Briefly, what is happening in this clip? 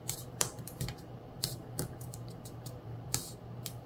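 A sheet of origami paper being handled and folded: a scatter of small crisp crackles and taps as the layers are spread, turned over and creased flat under the fingertips. A low steady hum sits underneath.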